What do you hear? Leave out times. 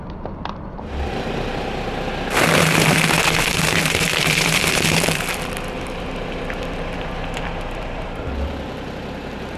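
Objects cracking and crunching as a car's tyre crushes them, in several separate bursts.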